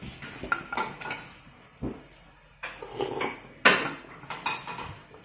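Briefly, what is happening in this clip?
Spoon clinking and scraping against a bowl while eating noodle soup: a string of separate light knocks.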